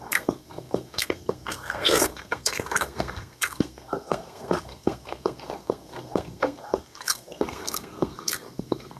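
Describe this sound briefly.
Close-miked eating: wet chewing, lip smacks and crisp crunching bites, irregular and continuous, as crispy pata (deep-fried pork knuckle) and boiled egg are eaten by hand.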